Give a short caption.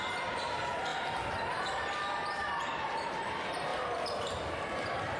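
Basketball game in a gym: a ball bouncing on the hardwood court amid the voices of players and spectators, all echoing in the large hall.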